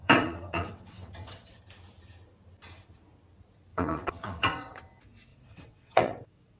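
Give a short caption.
A cloth rubbing over a bamboo-and-metal countertop shelf as it is wiped, with scattered knocks and clacks as the shelf is moved on a stone countertop and spice jars are set on it.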